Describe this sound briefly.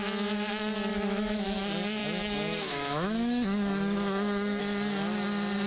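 Small kids' motocross bike engine running at steady high revs.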